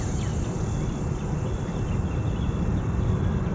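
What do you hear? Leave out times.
Outdoor ambience: a steady low rumble.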